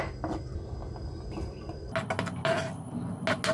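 Light clicks and scrapes of a knife pushing chopped ginger and red onion off a plastic cutting board into a steel pot, with the pieces dropping onto the chicken; a couple of clicks at first, then a quick run of them in the second half.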